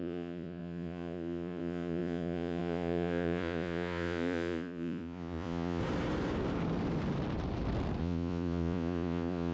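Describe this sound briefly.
Dirt modified race car's V8 engine revving up and down as it laps a dirt oval, the pitch rising and falling with throttle, in several short takes joined by abrupt cuts.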